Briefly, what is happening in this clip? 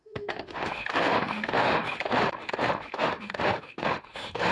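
Hand-powered vegetable chopper worked in quick repeated strokes.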